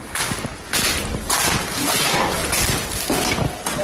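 Footsteps of a person walking across a hard floor and up stone stair treads, about seven steps at an even pace.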